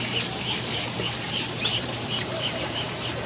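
A small bird chirping rapidly and evenly, about four short high chirps a second, each with a paired higher note.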